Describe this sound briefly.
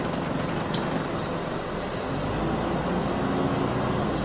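Scania East Lancs OmniDekka double-decker bus on the move, heard from inside: a steady din of diesel engine and road noise with scattered rattles.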